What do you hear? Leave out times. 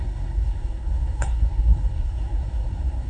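Sharp single clicks of computer input while drawing in Photoshop.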